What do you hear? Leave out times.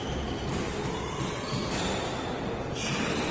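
Squash rally: the ball cracks off the rackets and the walls in sharp, irregular hits, with short high squeaks from court shoes on the wooden floor.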